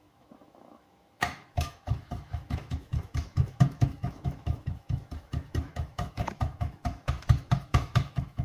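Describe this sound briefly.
Hands patting and pressing oiled msemen dough flat on an oiled plate.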